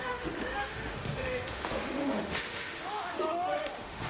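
Inline hockey game sound in an indoor rink: players and spectators shouting over a steady background din, with sharp cracks of sticks on the puck, the loudest about two and a half seconds in and just before the end.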